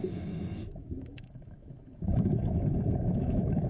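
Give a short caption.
Scuba diver breathing through a regulator underwater.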